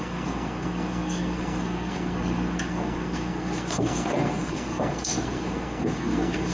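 A steady low hum, joined from about halfway through by a handful of short, light knocks and clicks, like something being handled.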